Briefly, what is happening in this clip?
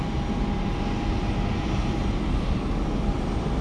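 Steady jet aircraft noise across an airport apron.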